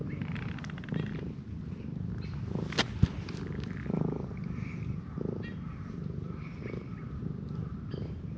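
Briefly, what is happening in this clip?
Domestic cat purring steadily while being stroked, a close, continuous low rumble.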